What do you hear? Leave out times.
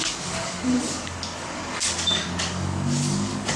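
Paper sheets rustling as they are handled and clipped to a wall hook, with a few sharp clicks.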